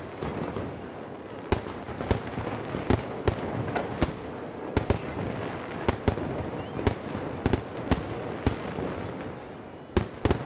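A fireworks barrage: firework shells bursting in quick succession, sharp bangs about twice a second over a continuous rumble and crackle.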